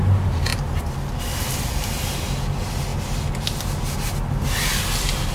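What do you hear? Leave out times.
Carbon-fibre-pattern vinyl film and plastic wrap rustling and rubbing as the sheet is handled and smoothed down on a tabletop. The rustle comes in several spells, with light clicks and taps between them.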